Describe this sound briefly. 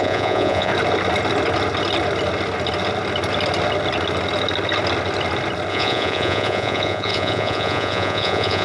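Pillar drill running with a milling cutter plunging into a steel shaft to cut a Woodruff key slot: a steady motor hum with the whine and scratchy chatter of the cutter in the metal.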